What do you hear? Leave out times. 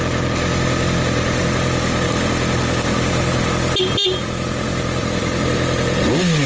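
Kawasaki ZX-6R inline-four idling steadily through a Delkevic slip-on silencer. After a sharp click, it is revved in a few quick throttle blips that rise and fall in pitch.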